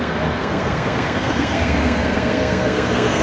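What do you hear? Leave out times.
Street traffic.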